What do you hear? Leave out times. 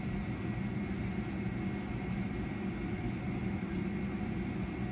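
Boeing 757-300 holding still with its jet engines at idle, heard from inside the cabin: a constant low hum with a steady high whine.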